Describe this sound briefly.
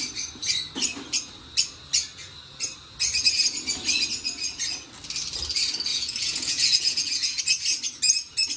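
Many caged Fischer's lovebirds chattering and squawking together in a dense, continuous high-pitched chatter.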